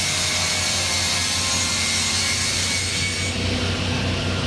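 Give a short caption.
Multi-blade rip saw ripping a wooden plank into several strips.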